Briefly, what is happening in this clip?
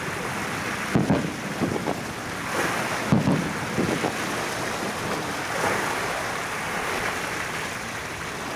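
Aerial fireworks shells bursting over the sea.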